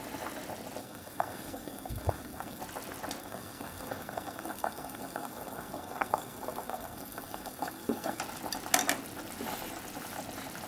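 Broth simmering in an aluminium pot, bubbling steadily, as chopsticks move the fried tofu and potatoes about. A sharp click about eight and a half seconds in is the loudest sound.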